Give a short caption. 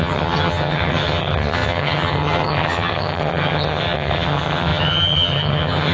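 Reverberant din of a large hall full of indoor volleyball games: many voices mixed with the repeated smacks of volleyballs being hit and bouncing on the courts.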